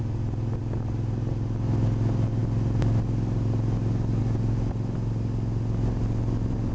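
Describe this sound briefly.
Tow boat's engine running at a steady towing speed, a loud low drone with an unchanging pitch, heard from aboard the boat.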